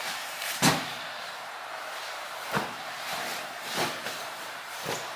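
A few light knocks and bumps, four in all, the loudest about a second in, over a steady low hiss.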